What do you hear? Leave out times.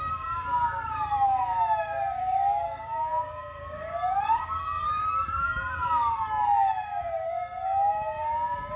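Several ambulance sirens sounding at once: slow rising-and-falling wails overlapping out of step, over a steady held tone and a low rumble.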